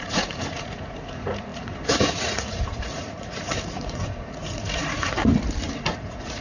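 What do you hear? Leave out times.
Plastic wrapping crinkling and rustling as vacuum cleaner parts are handled in a cardboard box, broken by four short sharp knocks.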